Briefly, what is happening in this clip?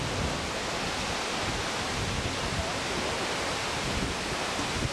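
Multnomah Falls: a tall waterfall plunging into its pool and rushing down the rocky creek below, a steady, unbroken rush of water.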